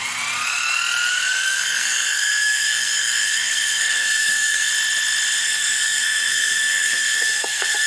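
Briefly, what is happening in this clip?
Milling machine spindle whining as it speeds up.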